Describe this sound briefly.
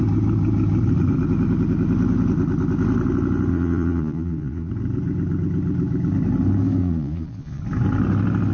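Lifted Chevy Silverado's engine running under load as the truck crawls up a creek bank.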